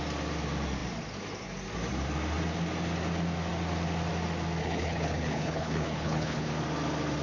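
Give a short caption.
JCB 414S wheeled loading shovel's diesel engine working as the machine drives back and forth over a silage clamp, rolling the grass to pack it down. The engine note rises and falls over and over, easing off briefly several times.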